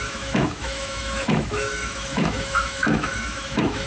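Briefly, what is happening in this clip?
Direct-to-garment printer printing onto a T-shirt.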